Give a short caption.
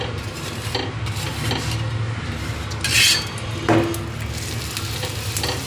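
Sattu-stuffed paratha sizzling in refined oil on a tawa. A metal spatula scrapes and taps on the pan several times.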